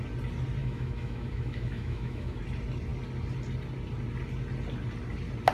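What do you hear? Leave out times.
Tomato sauce being stirred with a ladle in a stainless-steel saucepan over a steady low hiss.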